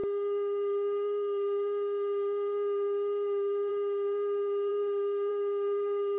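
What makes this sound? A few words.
tone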